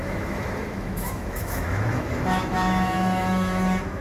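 Heavy diesel trucks running, with a truck horn blowing one long steady note about two and a half seconds in that lasts about a second and a half.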